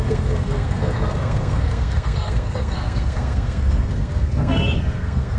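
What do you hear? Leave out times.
Open-air horse-market ambience with a steady low rumble and distant voices.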